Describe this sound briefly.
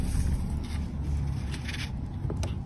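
A hamster scrabbling and rolling in a plastic tub of bath sand: scattered short scratchy rustles of sand against plastic over a steady low rumble.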